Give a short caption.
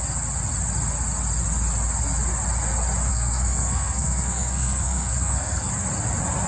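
Chorus of insects trilling steadily and high-pitched, without a break, over a low rumble.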